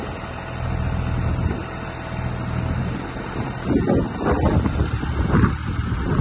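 JCB 8025 ZTS mini excavator's diesel engine running steadily. From about three and a half seconds in there are louder, uneven surges over the engine hum.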